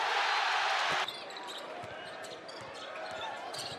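Loud arena crowd noise that cuts off abruptly about a second in. Quieter basketball-arena sound follows, with a ball bouncing on a hardwood court and scattered short knocks.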